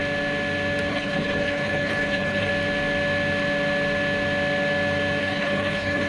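Fullextruder PRO desktop filament extruder running during spooling: a steady motor hum with several constant whining tones.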